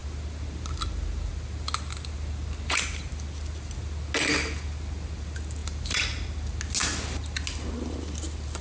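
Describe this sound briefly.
Handling noise from a plastic candy-shaped slime container and its slime: scattered sharp clicks and knocks as the plastic ball is opened and handled.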